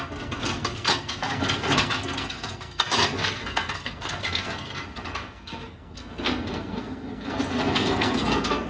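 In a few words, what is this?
wind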